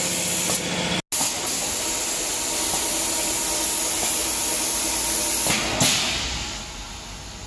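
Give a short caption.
Automatic spray guns of a cabinet-door painting line spraying paint with a steady compressed-air hiss over a low machine hum.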